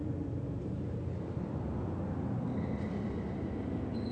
The Jacobins, a Dominican monastery built in 1229, is an exceptional testimony to southern gothic design. This brick architecture uses the same principles developed for the cathedrals of the kingdom of France.
massive huge reverb captation : Zoom H4n